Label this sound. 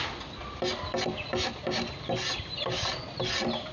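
knife scraping bamboo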